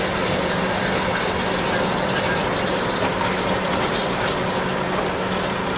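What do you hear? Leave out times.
Tap water running steadily into a basin, with a steady low hum underneath.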